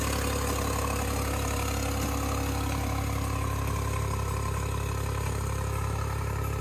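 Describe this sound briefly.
New Holland 5620 tractor's diesel engine running steadily under load while pulling a potato planter.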